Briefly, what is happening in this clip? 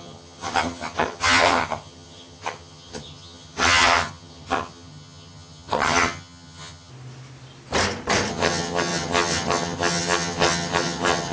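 Wooden hand rammer packing prepared molding sand into a foundry flask.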